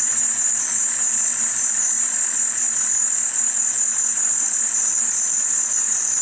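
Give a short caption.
Milling machine running with a steady motor hum.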